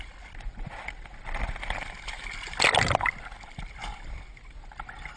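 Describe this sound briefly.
Sea water lapping and gurgling around a kayak, heard from a camera at the waterline.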